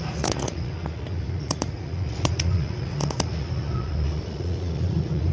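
Several short, light clicks and taps, mostly in pairs, from hands handling the LED TV set, over a steady low hum.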